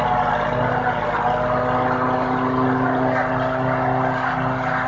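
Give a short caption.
Tractor-driven fodder chopper (toka machine) running steadily as maize stalks are fed into it, with the tractor's engine working under the load. The machine's hum holds several steady tones that shift slightly in pitch.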